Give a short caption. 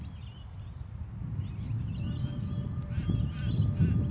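Birds calling with short chirps and squawks.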